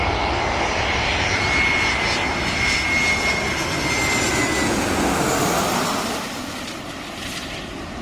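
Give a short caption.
Twin-engine jet airliner passing low on landing approach.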